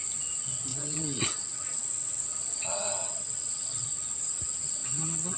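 Steady, high-pitched trilling of insects in the surrounding vegetation.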